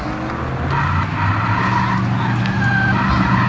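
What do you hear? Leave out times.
The electric motor and gears of a radio-controlled toy car whine in spurts as it is driven over grass and dirt.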